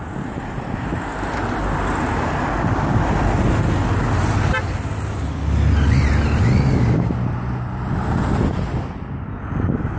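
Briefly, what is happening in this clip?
A convoy of race team cars with bikes on their roof racks passing close one after another, the engine and tyre noise swelling and fading as each goes by.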